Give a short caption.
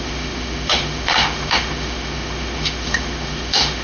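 Dip pen nib scratching across paper in quick short inking strokes, coming in runs with brief pauses between, over a faint steady low hum.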